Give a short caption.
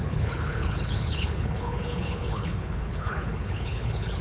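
Small birds chirping on and off over a steady low outdoor rumble.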